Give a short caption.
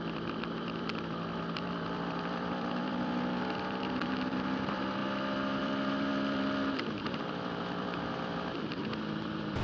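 Motorcycle being ridden at speed: engine running under heavy wind and road noise, its pitch rising steadily in places as it accelerates.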